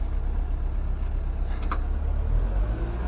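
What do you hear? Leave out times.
Wheel loader's diesel engine running, a steady low rumble heard from inside the cab.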